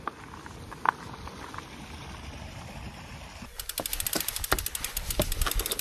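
Low wind and tyre rumble from a moving mountain bike. About three and a half seconds in, a rapid, even ticking starts: the Salsa Bucksaw fat bike's rear freehub clicking as it coasts.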